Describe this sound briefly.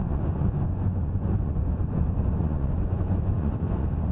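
Vehicle driving at a steady pace: continuous low engine and tyre noise, unchanging, with no sudden events.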